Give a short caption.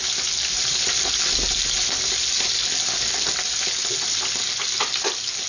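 Sea bass fillets frying skin-down in melted butter in a frying pan: a steady high sizzle, with a few short sharp ticks now and then.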